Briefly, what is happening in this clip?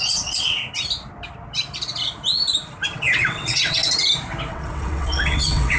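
Caged Oriental magpie-robins (kacer) calling, a dense run of quick, high chirps and harsh squawks overlapping one another.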